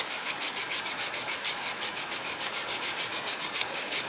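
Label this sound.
paper rubbing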